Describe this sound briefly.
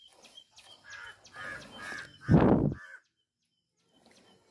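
Cow being milked by hand into a steel pail.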